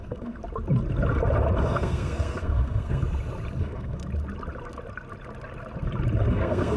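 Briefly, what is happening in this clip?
Scuba breathing heard underwater.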